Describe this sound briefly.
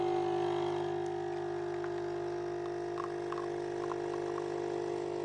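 Capsule coffee machine brewing, its pump buzzing steadily as coffee runs into a cup.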